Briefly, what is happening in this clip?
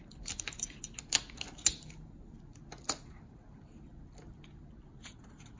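A 2015 Jeep Cherokee key fob's plastic shell and parts being handled and pressed together, giving scattered sharp clicks and taps.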